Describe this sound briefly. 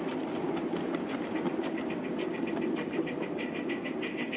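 Little Engines 2-6-0 live steam locomotive and its ride-on cars running along a miniature railway track: a steady rumble with rapid, even clicking and a thin steady high tone.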